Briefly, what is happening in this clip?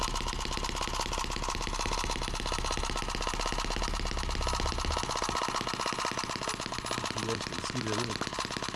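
M17B miniature single-cylinder four-stroke model engine running on its first run, firing in a fast, steady beat that is a little uneven. The engine is brand new and not yet broken in.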